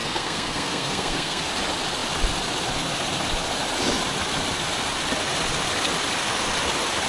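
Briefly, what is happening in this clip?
Shallow rocky mountain stream running steadily over stones and small cascades, with a few short soft thumps now and then.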